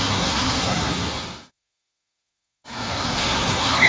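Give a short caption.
Surf washing and breaking around rocks in open sea.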